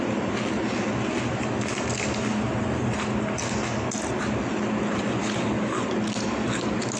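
Close-up biting and chewing of Oreo cookies, with scattered short crisp crunches, over a steady low hum.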